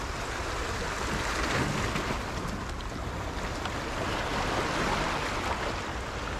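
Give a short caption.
Small sea waves washing in over shoreline rocks.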